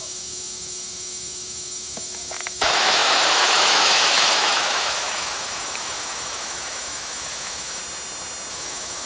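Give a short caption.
Steady electrical mains hum with hiss under a still shot.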